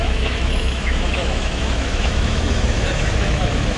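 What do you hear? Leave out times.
A vehicle engine running, a low steady rumble, with people talking in the background.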